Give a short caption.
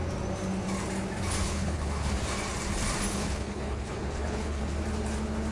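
Cabin sound of a 2018 New Flyer XDE40 diesel-electric hybrid bus under way: its Cummins B6.7 diesel and BAE HybriDrive electric drive give a steady low hum.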